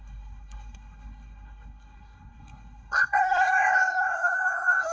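Rooster crowing once, about three seconds in: a short first note and then a long held call that drops in pitch as it ends.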